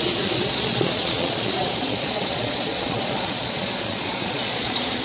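MSZC-80 automatic hot foil stamping machine running, a steady mechanical hiss and hum, with one short click about a second in.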